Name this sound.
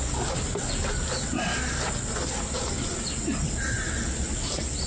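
bird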